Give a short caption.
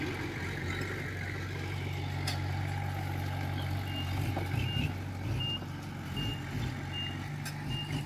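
Diesel engines of heavy earthmoving machines (bulldozer and dump trucks) running.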